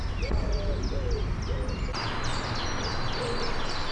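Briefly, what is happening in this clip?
Songbirds chirping and singing in many short calls over a low steady rumble.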